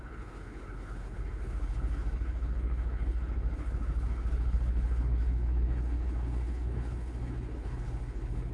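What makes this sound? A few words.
machine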